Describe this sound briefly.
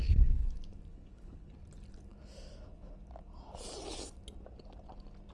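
Close-miked eating of spicy Korean noodles: wet chewing, mouth clicks and short slurps of noodles.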